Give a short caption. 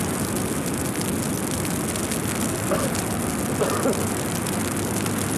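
A small open boat under way on choppy sea: a steady drone of engine and water noise.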